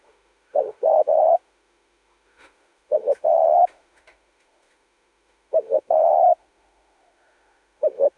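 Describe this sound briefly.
Spotted dove cooing.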